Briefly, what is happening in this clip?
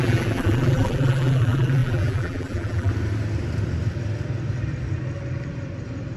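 Motor vehicle engine running.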